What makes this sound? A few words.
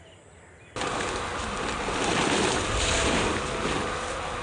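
bird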